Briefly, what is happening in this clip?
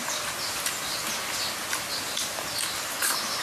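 Scattered soft clicks and crunches of a person eating by hand, chewing food and handling leafy greens.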